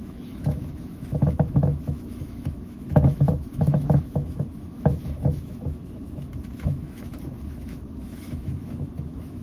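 Wad of paper towel rubbing grease around the inside of a ceramic baking dish: brisk, irregular swishing strokes with small knocks, busiest in the first half and thinning out after.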